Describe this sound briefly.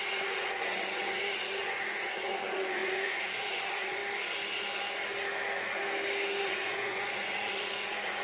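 Hand-held immersion blender running steadily in a pot of warm milk, its motor holding one even pitch as it churns the liquid. It is blending cream and yogurt starter into the warmed milk to make yogurt.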